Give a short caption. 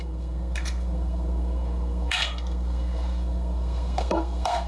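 Eggs being cracked on the rim of a blender jar.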